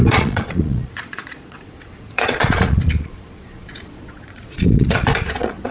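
Small plastic cutters being handled and set down into a clear plastic drawer organizer: three short bouts of clattering and clicks, at the start, midway and near the end.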